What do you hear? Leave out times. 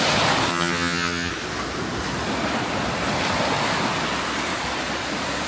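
Rough sea surf breaking on the shore: a continuous rush of waves that swells and eases, with wind buffeting the microphone.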